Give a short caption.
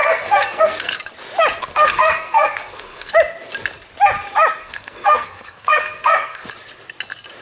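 Beagles baying while running a rabbit's scent trail, several hound voices overlapping in a continuous chorus.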